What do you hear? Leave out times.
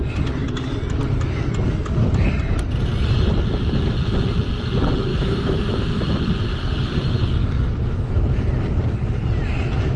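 Wind buffeting a GoPro microphone on a single-speed cyclocross bike being ridden at race pace, with a steady low rumble of tyre and bike noise.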